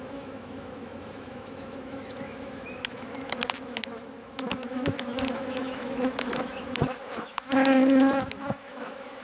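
Honeybees humming steadily around an open hive, with scattered light clicks and knocks in the middle. Near the end a single bee buzzes loudly close by for about a second.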